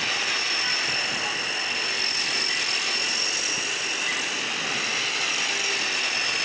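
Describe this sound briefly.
Align T-Rex 250 electric RC helicopter in flight: a steady high whine from its motor and rotors.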